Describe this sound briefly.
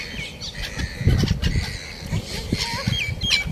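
A flock of gulls calling repeatedly in short harsh series.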